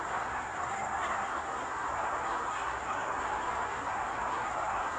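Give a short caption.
Steady outdoor evening ambience.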